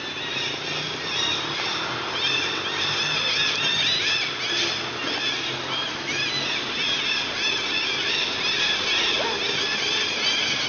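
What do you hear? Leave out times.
Macaques squealing and screeching.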